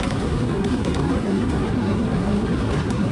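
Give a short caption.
Cabin noise inside a Boeing 767-300 taxiing: a steady low rumble from the jet engines at taxi power and the wheels rolling on the taxiway, with a few faint ticks.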